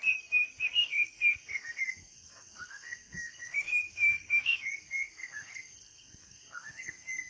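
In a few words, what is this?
whistling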